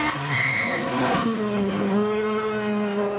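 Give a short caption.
Rally car engine running at high revs through a bend.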